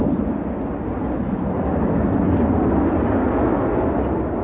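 Blue Angels F/A-18 Super Hornet jets making a loud, steady, deep roar as they fly past, cutting off abruptly near the end.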